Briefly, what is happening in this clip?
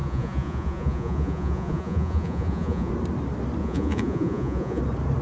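A motor vehicle engine running steadily, a low hum.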